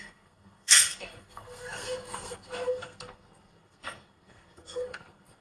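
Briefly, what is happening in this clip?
A spoon and dishes clinking and scraping, with a string of sharp clanks.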